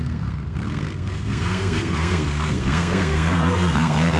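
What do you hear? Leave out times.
ATV engine running under way, its pitch rising and falling repeatedly as the throttle is worked.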